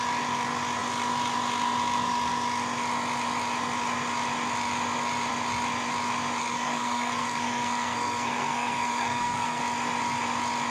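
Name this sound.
hair dryer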